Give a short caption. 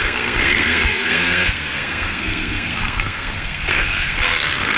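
Dirt bike engine revving up and falling off again and again as the rider races, accelerates and shifts around a motocross track, close to the engine, with a steady rush of wind on the microphone.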